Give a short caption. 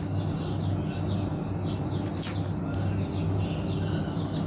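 Pliers clicking as they cut and bend the thin metal spring strip of a replacement carbon brush for an electric blower motor: a few sharp snips.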